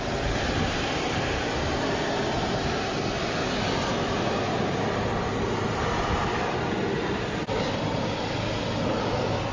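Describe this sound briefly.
A motor running steadily: a constant low hum under a broad rushing noise, with no breaks.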